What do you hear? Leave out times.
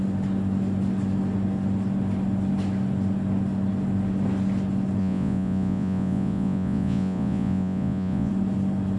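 Steady motor-driven machine hum with a low, even tone, running without change.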